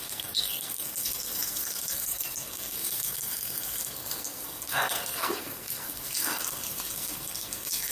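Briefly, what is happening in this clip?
Popping candy crackling and fizzing in mouths: a dense run of tiny pops and clicks.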